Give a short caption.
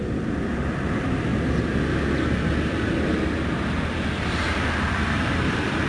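Unseen jet aircraft overhead.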